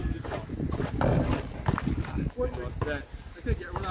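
Outdoor pickup basketball on a concrete court: men's voices calling out over players' footsteps, with a couple of sharp knocks about one and two seconds in.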